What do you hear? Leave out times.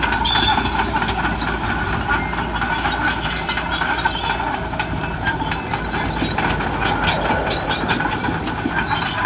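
Sumitomo SH130-5 crawler excavator's diesel engine running under load as it scrapes and clears the ground.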